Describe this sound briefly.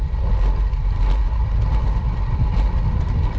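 Ride noise from a bicycle on city streets: a steady low rumble of wind and road noise with car traffic, broken by frequent sharp clicks and rattles.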